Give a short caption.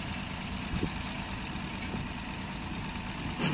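Swaraj 855 tractor diesel engines working hard under heavy load as a sand-laden trolley bogged in soft sand is pulled free.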